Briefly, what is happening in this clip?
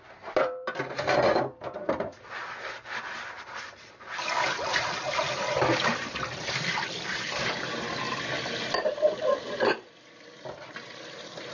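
Dishes and metal utensils clinking, knocking and scraping as they are washed by hand in a stainless-steel sink.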